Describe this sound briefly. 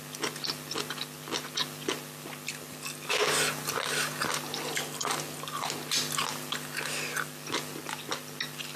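Close-miked chewing and biting of papaya salad and crisp raw vegetables.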